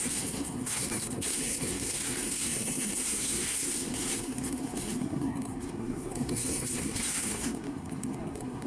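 Plastic-wrapped lettuce heads rustling and crinkling in several bursts as they are handled and pulled from wire refrigerator shelves, over a steady hum.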